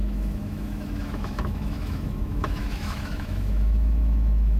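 Low rumble of a slowly moving vehicle, with a steady engine hum underneath. The rumble swells near the end.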